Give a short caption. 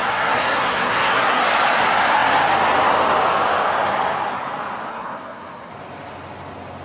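Road traffic passing.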